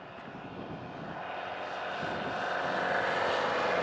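A motor vehicle's engine approaching along the road, a steady drone that grows steadily louder as it draws near.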